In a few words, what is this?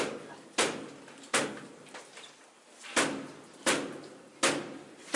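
door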